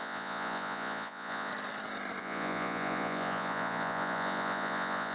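Stihl MS 230 two-stroke chainsaw idling steadily, its revs falling and settling at the very start.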